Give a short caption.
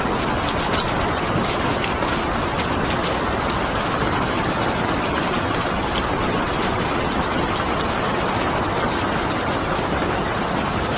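Steady rain falling: an even hiss with scattered sharp ticks of single drops landing.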